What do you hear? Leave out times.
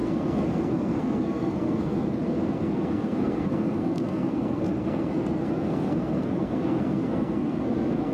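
Steady cabin noise of a passenger plane in flight: an even, deep rush of engines and airflow heard from inside the cabin, with no change throughout.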